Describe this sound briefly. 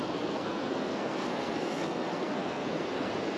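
Heavy surf breaking continuously in rough sea, with wind noise on the microphone; a steady, loud wash with no clear gaps between waves.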